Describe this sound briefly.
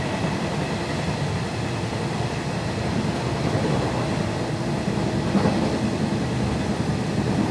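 Nishitetsu 2000 series electric train running, heard from inside the passenger car: a steady rumble of wheels and running gear with a steady hum over it.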